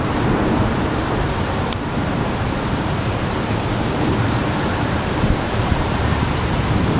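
Gusty storm wind blowing across the microphone: a steady rushing noise with irregular low buffeting. A brief high click about one and a half seconds in.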